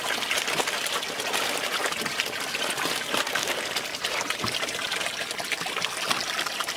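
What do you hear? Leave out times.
A stream of water pouring from a pipe into a tank crowded with koi, splashing steadily.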